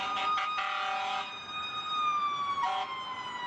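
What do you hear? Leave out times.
Emergency vehicle sirens wailing.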